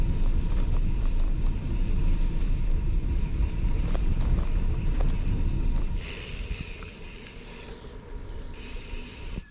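Wind buffeting the microphone with road noise while riding a bicycle: a loud low rumble that eases about five and a half seconds in and drops away just before the end.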